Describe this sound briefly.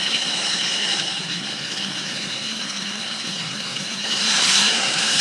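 Homemade PVC model V6 engine running on its small electric motor, the belt-driven pulleys and fan spinning with a steady high whine. It drops back a little.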